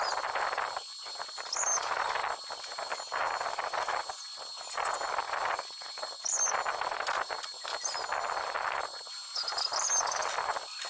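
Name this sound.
arc welder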